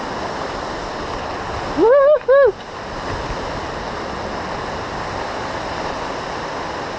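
A rider's whooping "woo-hoo-hoo" cheer about two seconds in, three quick rising-and-falling yells, over a steady rushing noise that carries on through the rest.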